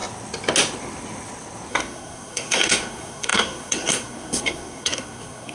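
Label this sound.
spanner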